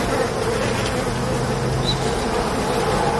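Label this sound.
bees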